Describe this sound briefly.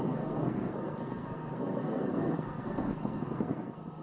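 A motorcycle being ridden: its small engine running under a steady rush of wind on the microphone.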